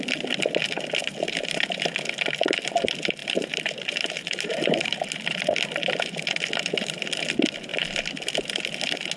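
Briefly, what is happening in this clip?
Underwater reef ambience: a dense, constant crackle of tiny clicks and pops, typical of snapping shrimp, with a few scattered lower knocks.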